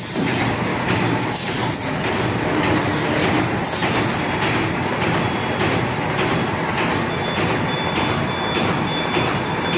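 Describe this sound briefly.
Plastic bag making machines running: a steady mechanical clatter and hiss.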